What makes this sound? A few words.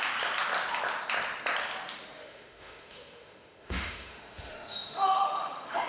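applause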